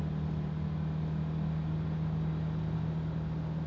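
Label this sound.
vehicle engine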